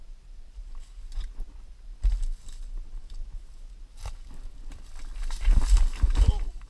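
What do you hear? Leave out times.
Footsteps and scrambling through dry brush and loose stones: twigs crackle and stones knock and crunch, over a low rumble of camera handling.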